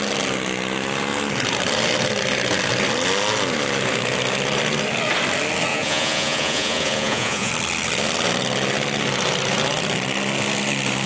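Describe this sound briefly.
Engines of several compact demolition-derby cars revving hard, overlapping, their pitch rising and falling again and again.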